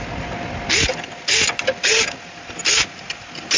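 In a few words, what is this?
cordless drill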